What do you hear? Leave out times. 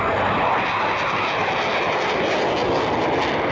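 Blue Angels F/A-18 Hornet jet roaring past overhead, its twin turbofans a loud continuous roar that sinks gradually in pitch as it moves away.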